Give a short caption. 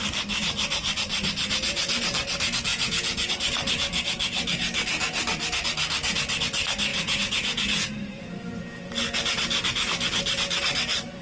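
Coarse 120-grit sandpaper on a hand-held stick rubbed in quick back-and-forth strokes over a very old, dried-out wooden tree-burl bead, a soft rasping scrape.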